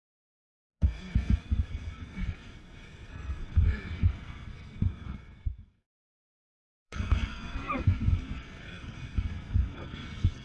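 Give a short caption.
Helmet-camera sound in three short clips cut apart by silence: low rumbling buffeting and knocks on the microphone, with a man's muffled voice over it.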